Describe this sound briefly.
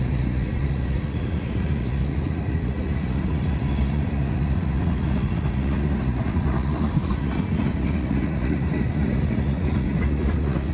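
Freight cars of a BNSF train rolling past close by on the climb up the Cajon Pass: a steady, loud rumble of steel wheels on rail.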